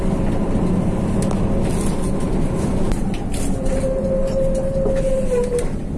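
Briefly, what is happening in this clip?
Steady engine and road noise heard from inside a moving bus's cab, broken by short two-note horn toots.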